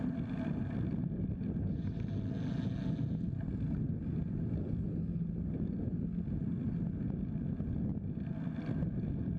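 Steady low rumble of wind buffeting a bike-mounted camera's microphone while riding. Passing road traffic swells in a few times, near the start, about two and a half seconds in, and again near the end.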